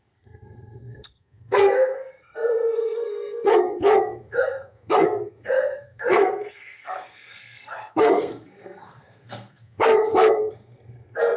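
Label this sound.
dog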